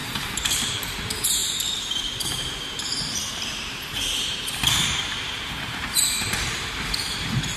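Handball players' court shoes squeaking on a wooden sports-hall floor in short, repeated squeals as they cut and sprint, with a few thuds of the handball bouncing, all echoing in the large hall.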